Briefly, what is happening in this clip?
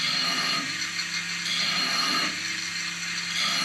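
Belt grinder running with a steady hum while a steel dagger blade's bevel is pressed to the small end wheel of a 100-grit belt in repeated passes.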